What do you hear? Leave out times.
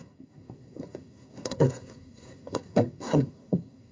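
Hands handling plastic containers and lids: irregular clicks and knocks.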